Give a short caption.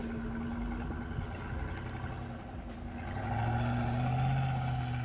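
Pickup truck engine pulling through deep sand.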